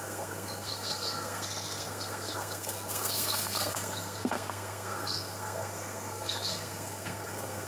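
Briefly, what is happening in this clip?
Outdoor ambience of scattered short high chirps.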